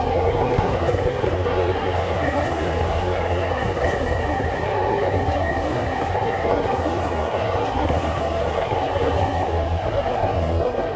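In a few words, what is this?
train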